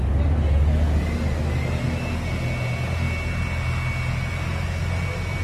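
A motor running steadily with a low hum, joined about one and a half seconds in by a thin, high, steady whine.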